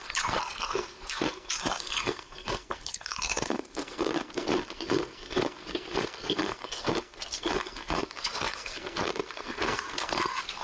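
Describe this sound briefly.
Frozen ice rings being bitten and chewed.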